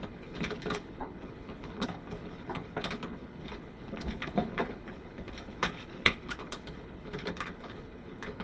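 Scattered light clicks and taps of a hand tool and small metal hardware against an oscilloscope's sheet-metal chassis as it is taken apart, over a steady hiss; one sharper click comes about two-thirds of the way in.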